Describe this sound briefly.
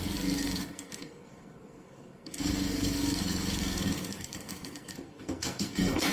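Electric sewing machine stitching through layered cotton drill strips and a denim base in three short runs, with pauses between.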